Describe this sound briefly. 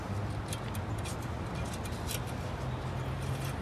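Light clicks and ticks of a personal watercraft's engine dipstick being wiped and pushed back into its tube to check the oil level.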